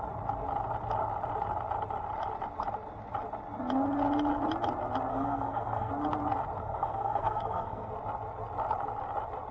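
Steady running noise of a small vehicle on the move: a constant hum and rushing noise, with two short runs of rising tones around the middle and near the end.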